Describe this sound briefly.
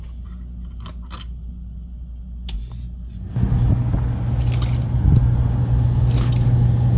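A few light handling clicks.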